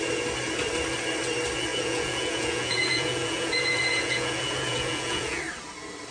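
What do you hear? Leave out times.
Electric stand mixer running with its dough hook kneading a very wet ciabatta dough, olive oil just added. The motor starts abruptly, runs steadily with a hum and whine.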